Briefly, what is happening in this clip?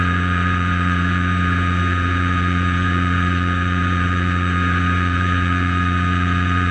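Light plane's piston engine and propeller running steadily in flight, a constant even drone picked up by a camera mounted on the plane, with wind rush over it.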